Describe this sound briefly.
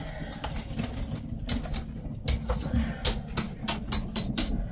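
Irregular clinks and knocks of a metal cooking pot and utensils being handled at a wood fire.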